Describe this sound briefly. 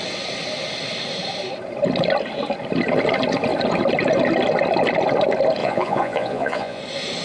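Scuba diver breathing through a regulator underwater: a short hiss on each inhalation.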